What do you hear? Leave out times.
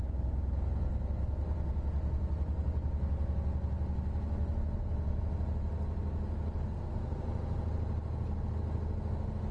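Isuzu Gala III coach's 12PE1 V12 diesel engine under way, heard on board the bus.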